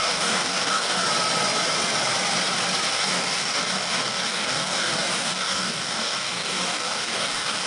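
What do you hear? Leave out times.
Model railway train running on its track.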